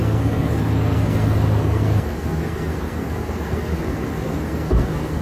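Outdoor vehicle noise: a steady low engine hum that cuts off abruptly a little over one and a half seconds in, then a duller steady rumble with one sharp thump about four and a half seconds in.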